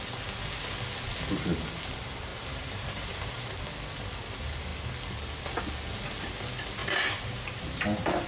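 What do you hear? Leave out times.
Lamb chops sizzling on an electric grill plate: a steady frying hiss.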